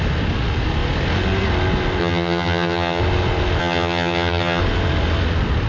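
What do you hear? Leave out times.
A motorcycle engine running under way, its pitch holding.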